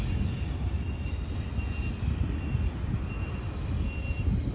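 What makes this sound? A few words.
reversing alarm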